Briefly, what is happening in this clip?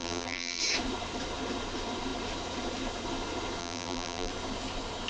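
Alcohol marker tip being drawn across paper, faint.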